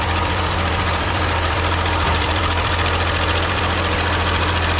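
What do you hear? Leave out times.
1956 Caterpillar D6 9U crawler dozer's diesel engine running steadily with a deep hum while the machine crawls and pushes dirt with its blade.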